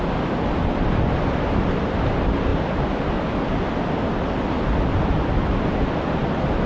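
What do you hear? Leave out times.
A fast mountain river rushing over boulders: a steady roar of white water, with now and then a low buffeting of wind on the microphone.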